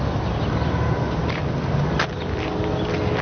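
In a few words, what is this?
dog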